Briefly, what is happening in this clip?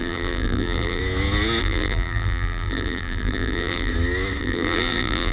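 Kawasaki KX250 dirt bike engine revving up and down as it is ridden uphill over rough grass, its pitch rising and falling with the throttle, with wind buffeting the microphone.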